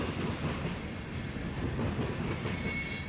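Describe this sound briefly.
Freight cars of a CN tank train rolling past, wheels clacking over the rails and the diamond crossing in a repeating rhythm over a steady rumble.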